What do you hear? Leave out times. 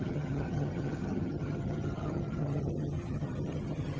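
Steady low rumble of road and engine noise from a moving vehicle.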